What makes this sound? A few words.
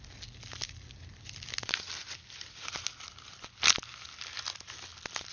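zoo animals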